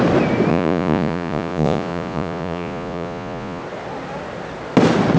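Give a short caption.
Aerial firework shells bursting one after another.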